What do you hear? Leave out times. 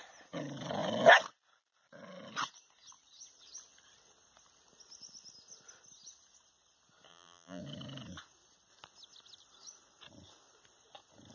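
A dog growling and barking aggressively at its own reflection in a mirror: a few sharp barks.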